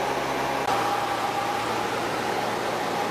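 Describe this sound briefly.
Steady drone of a light single-engine airplane's piston engine and propeller, with rushing wind, as heard inside the cabin in flight.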